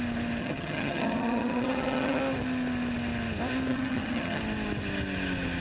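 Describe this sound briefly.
MV Agusta Brutale motorcycle engine heard through a Termignoni exhaust, close to the silencer, while riding. The engine pitch climbs and falls repeatedly as the rider accelerates, changes gear and eases off, over steady wind and road noise.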